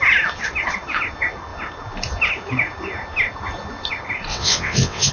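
Small birds chirping in short, quick calls, faint and scattered throughout. About five seconds in comes a single sharp click, followed by a fainter one.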